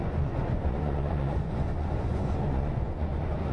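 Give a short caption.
KiHa 185 series diesel railcar running along the line, heard from inside the car: a steady low diesel engine drone under continuous wheel-and-rail noise, with a few faint clicks.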